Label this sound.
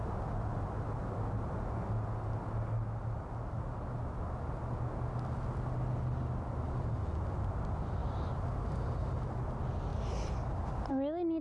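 engine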